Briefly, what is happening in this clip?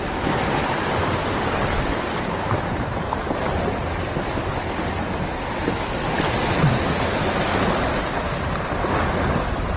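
Wind buffeting the microphone over waves washing and lapping, a steady rushing noise with two brief low thumps along the way.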